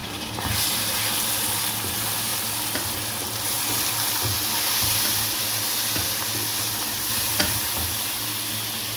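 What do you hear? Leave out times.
Sliced onions and chopped tomatoes sizzling in hot oil in a kadai while being stirred with a spatula.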